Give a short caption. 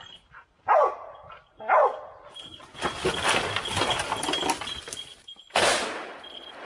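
Boar-hunting hounds baying.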